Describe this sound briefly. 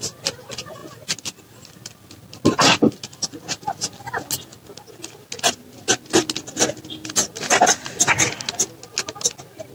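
A mirror puzzle cube's plastic layers being turned by hand: faint, irregular clicking and clacking, with three louder clacks spread through.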